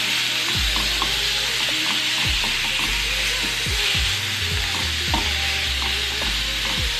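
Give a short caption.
Seasoned chicken pieces sizzling steadily as they brown in a nonstick frying pan, stirred and turned with a wooden spoon that scrapes and taps against the pan now and then.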